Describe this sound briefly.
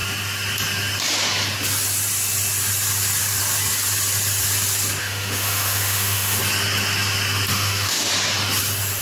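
CNC capacitor-discharge stud welding machine running.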